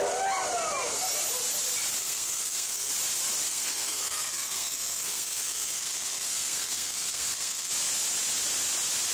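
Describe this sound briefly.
Steam locomotive standing at a platform and blowing off steam: a loud, steady hiss that holds unchanged throughout.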